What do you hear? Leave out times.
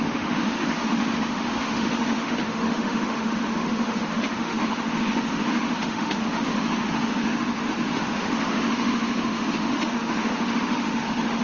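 Cambodian bamboo train (norry) under way on the rails, its small petrol engine running with a steady, unbroken drone along with the rattle of the platform and wheels.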